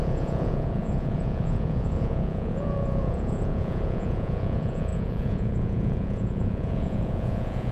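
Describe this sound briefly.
Off-road side-by-side buggy running along a bumpy dirt track: steady engine drone and rumble, heard from inside the moving vehicle.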